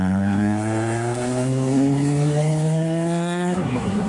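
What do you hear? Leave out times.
Rally car engine accelerating hard out of a tight bend on wet tarmac.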